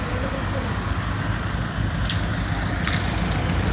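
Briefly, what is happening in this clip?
Road traffic.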